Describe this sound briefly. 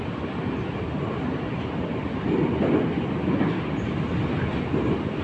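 Running noise inside an 81-722.1 metro car under way between stations: a loud steady rumble of the train.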